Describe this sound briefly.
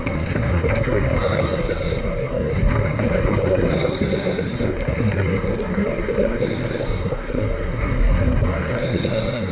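Underwater noise heard through a submerged camera: a steady low rumble and hiss.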